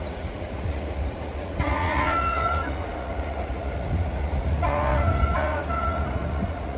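Train horn sounding a multi-tone chord three times: one blast about a second long, then two shorter ones close together about three seconds later. Underneath is the steady low rumble of the train running away down the line.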